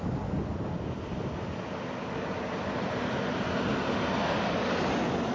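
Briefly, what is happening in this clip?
Heavy Scania trucks driving past one after another.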